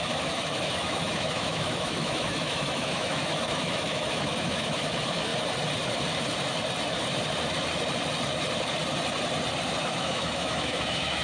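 Water pouring over a low concrete weir in a canal: a steady, unbroken rushing.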